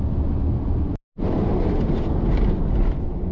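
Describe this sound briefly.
1999 Ford Ranger pickup driving, its engine and tyre noise a steady low rumble heard inside the cab.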